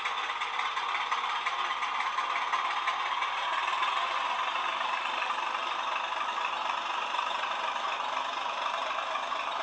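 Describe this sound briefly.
Model railway train running: the Roco ČD class 751 model locomotive's sound decoder playing a diesel engine sound through its small speaker, mixed with the rattle of the model train's wheels on the track.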